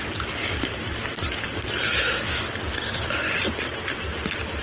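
Close-up eating sounds: fingers squishing and mixing rice with fish curry on a plate, with soft wet clicks of lips and food. A steady high-pitched pulsing tone runs behind.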